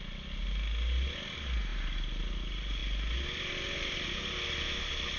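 Dirt bike engines running and revving as the bikes ride into a flooded trail, with water splashing and heavy low rumbling on the microphone.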